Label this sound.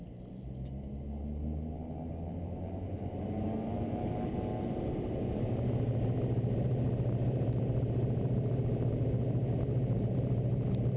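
aircraft engine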